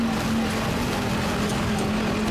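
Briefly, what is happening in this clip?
RPS Hawk 250 dual-sport's single-cylinder four-stroke engine running hard, a steady drone as the rear wheel spins through grass and mud.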